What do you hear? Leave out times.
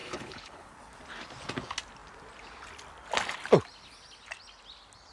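A hooked crucian carp splashing and thrashing at the water's surface as it is played toward the net, in uneven bursts.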